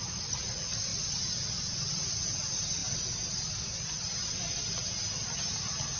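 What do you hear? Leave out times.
Steady high-pitched drone of insects, with a low steady rumble underneath.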